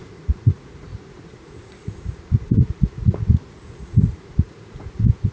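Dry-erase marker writing on a whiteboard: a faint, irregular series of about a dozen soft low knocks as the marker tip strikes and drags on the board.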